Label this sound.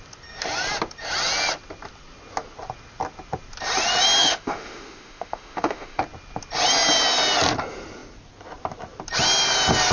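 cordless drill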